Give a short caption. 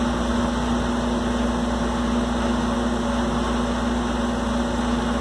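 Steady electrical hum with one unchanging low tone over a faint hiss; no distinct events.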